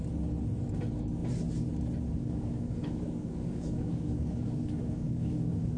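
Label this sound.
spray paint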